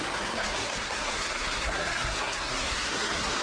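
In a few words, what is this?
sea waves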